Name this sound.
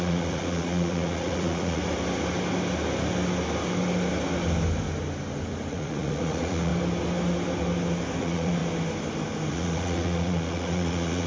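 mining excavator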